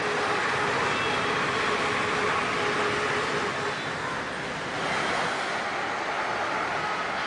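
Road traffic noise: a steady rush of passing vehicles, swelling briefly about halfway through.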